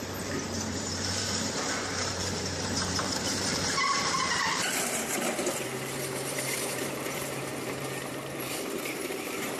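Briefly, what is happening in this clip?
Tata Prima dump truck's diesel engine running steadily as the truck drives across the quarry.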